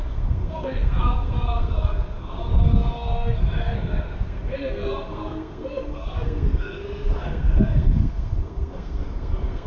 Lamorinierestraat, Antwerp, Belgium - Pesach liturgy over Corona-crisis
Orthodox Jews singing the liturgy during the Corona-crisis, with 10 men spread over gardens and balconies.
11 April 2020, ~11:00